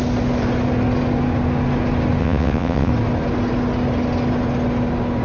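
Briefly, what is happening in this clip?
Rear-mounted diesel engine of an Alexander ALX400 double-decker bus heard from the back seats of the lower deck, running under load with its roar.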